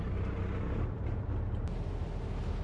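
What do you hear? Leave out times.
Charter fishing boat's engine running steadily under way, a low, even drone with water noise from the hull.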